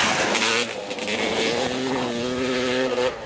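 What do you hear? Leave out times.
Dirt bike engine running hard at high revs, loud and close.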